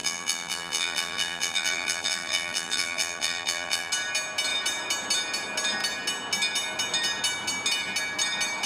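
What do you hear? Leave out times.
Small Henschel 2-foot gauge steam locomotive running slowly past, with a steady high ringing tone throughout and a rapid run of clicks and clanks.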